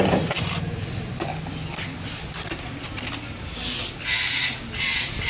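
Metal hand tools clicking and tapping against a steel work plate while copper filigree wire is handled, a few sharp clicks in the first half. Near the end, a run of short scraping strokes about one every two-thirds of a second.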